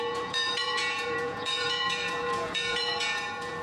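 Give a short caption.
Bells of a Greek Orthodox church tower rung fast and continuously.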